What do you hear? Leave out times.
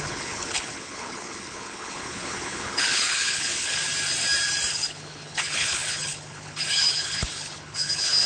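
Industrial vertical band saw running with a steady low hum while ABS plastic strips are pushed through the blade; the cutting comes as stretches of loud hissing noise, with a few sharp knocks in between.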